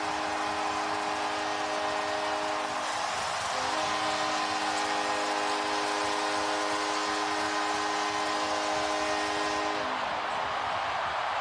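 Hockey arena goal horn sounding over a cheering crowd: two long blasts with a short break about two and a half seconds in, the horn stopping about nine and a half seconds in. It signals a home-team goal.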